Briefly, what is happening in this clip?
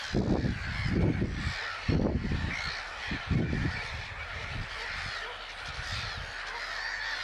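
Wetland birds calling: short, loud, low sounds come in uneven runs over a steady background of higher chatter.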